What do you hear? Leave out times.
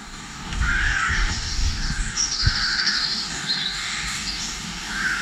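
Birds calling in countryside.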